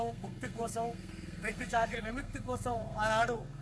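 A man speaking, over a steady low engine drone that starts just before and runs underneath his voice.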